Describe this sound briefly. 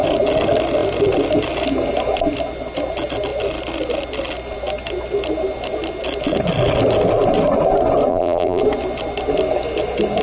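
Scuba regulator underwater.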